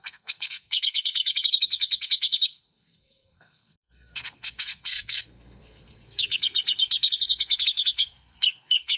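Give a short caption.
Grey-cheeked bulbul (cucak jenggot) singing in full voice.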